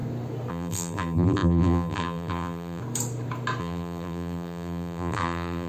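Light clicks and taps of fan wire leads and connectors being handled and pressed together while testing a small LED-light cooling fan, which stays still: the fan is dead. A steady low electrical hum runs underneath, and a brief louder low sound comes about a second in.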